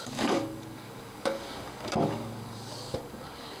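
Four separate clunks and knocks, the loudest a little after two seconds in, over a faint low hum: the fuel tank of a 1990 Kawasaki ZXR-750 being unfastened and lifted off the frame.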